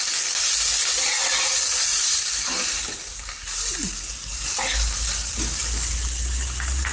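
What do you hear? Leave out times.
Shredded collard greens sizzling in olive oil in a frying pan as they are stirred.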